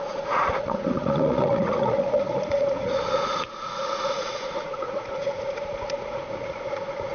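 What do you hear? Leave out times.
Scuba diver breathing through a regulator underwater.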